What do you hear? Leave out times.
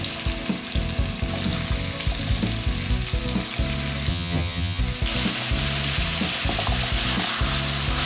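Cubes of seasoned beef tenderloin sizzling in hot oil in a pan on high heat, stirred with a spatula that knocks and scrapes against the pan now and then.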